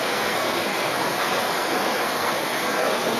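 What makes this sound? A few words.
aquarium water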